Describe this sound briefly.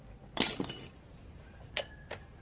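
Metal hand tools and engine parts clinking, knocking and scraping as a Honda Supra Fit New motorcycle engine is dismantled.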